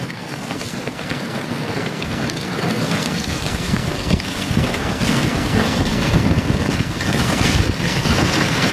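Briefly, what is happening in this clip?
A dog sled moving fast over snow: a steady scraping rush of the runners and wind buffeting the microphone.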